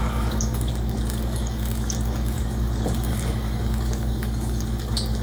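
Apple fritter batter frying in a pot of hot oil: a faint, steady sizzle with scattered small pops, and a sharp click near the end.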